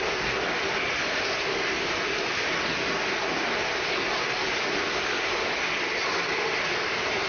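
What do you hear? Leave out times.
Steady rushing, water-like noise of soybean steaming drums.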